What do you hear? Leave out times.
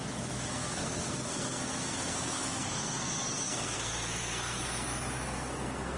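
Heavy trucks driving past in convoy, their diesel engines giving a steady low drone.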